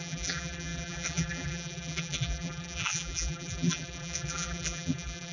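A scattering of faint clicks and taps as small screws and metal standoffs are handled and screwed onto a carbon-fibre drone frame plate, the loudest a pair about three seconds in.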